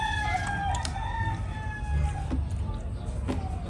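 A rooster crowing: one long drawn-out crow that holds and slowly sinks in pitch, dying away about three and a half seconds in, with a few sharp clicks over it.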